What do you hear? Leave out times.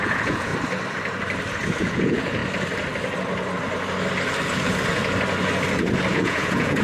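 Kubota rice combine harvester's diesel engine running as it cuts and threshes rice, with irregular knocking and rattling from its machinery.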